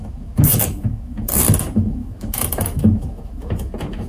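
Plastic zip tie being pulled tight around wires, its teeth ratcheting through the lock in three or four short pulls about a second apart.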